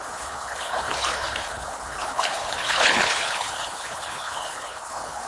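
Flowing river water at the bank, with a few faint clicks and a louder watery rush a little over two and a half seconds in.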